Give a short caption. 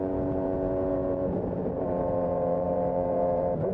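2015 Suzuki Hayabusa's inline-four running through a Brocks Alien Head full exhaust at a steady cruise, heard from on the bike.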